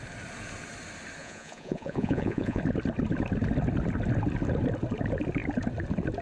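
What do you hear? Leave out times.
A scuba diver's own breathing through a regulator, heard underwater through the camera's housing.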